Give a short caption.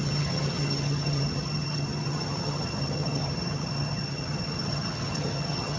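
Loud, steady outdoor background noise, carrying a constant high-pitched whine that does not change.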